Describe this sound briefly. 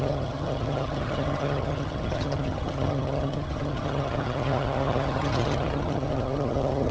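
Steady wind rush and rumble on the microphone, with tyre noise, from riding a bicycle along a path; the level stays even throughout.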